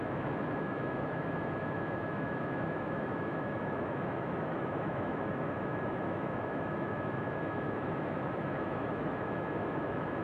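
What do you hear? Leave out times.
Cabin noise of an AS350B Squirrel helicopter running, with its single Turbomeca Arriel turboshaft engine: a steady high whine of two constant tones over an even rush of rotor and airflow noise.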